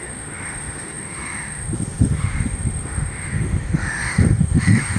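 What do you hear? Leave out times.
Crows cawing over and over, call after call, over a thin steady high whine.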